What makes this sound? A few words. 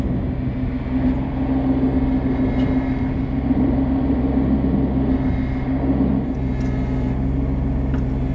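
excavator engine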